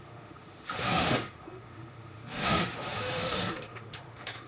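Industrial lockstitch sewing machine running in two short bursts, the first about half a second long and the second just over a second, as it stitches a narrow fabric strip. A few light clicks follow near the end.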